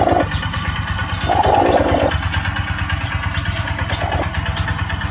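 Broody hen sitting on eggs giving short raspy growls, three times, as she defends the nest against a hand reaching under her. A steady low mechanical throb, like a motor running, goes on underneath.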